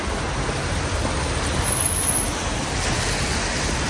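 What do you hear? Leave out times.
Steady road-traffic noise on a busy wet city street: an even hiss with a low rumble underneath.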